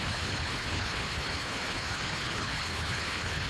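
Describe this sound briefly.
Aerojet Rocketdyne RS-25 liquid-hydrogen rocket engine firing steadily during a hot-fire test, a continuous even rushing noise that holds one level throughout.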